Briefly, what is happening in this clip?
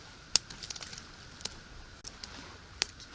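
Dry twigs snapping and a small campfire crackling as sticks are stacked around it: scattered sharp snaps.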